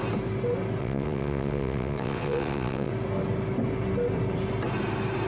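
Oxygen concentrator running with a steady hum and a held tone, a hiss that comes and goes, and two sharp clicks, about two and four and a half seconds in.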